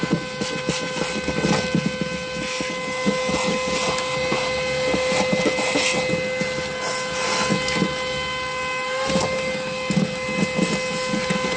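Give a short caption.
Cordless vacuum with a ribbed hose running with a steady high whine. A brush scrubs and knocks against sheet metal with scattered rasps and taps.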